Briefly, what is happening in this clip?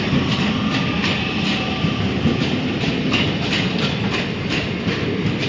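Indian Railways passenger coaches rolling past, their wheels clattering over the rail joints in a quick, uneven run of clicks over a steady rumble.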